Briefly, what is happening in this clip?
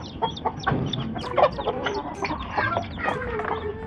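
Newly hatched gamefowl chicks peeping rapidly in high, short chirps, mixed with an adult hen's longer, lower clucking calls. The sack and cardboard bedding rustles and knocks as the chicks are picked up by hand.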